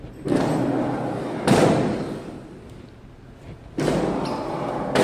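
The clear sliding top covers of a computerized flat knitting machine being pushed open along their runners, twice, each slide ending in a sharp knock as the cover hits its stop.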